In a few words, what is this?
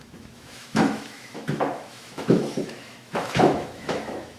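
footsteps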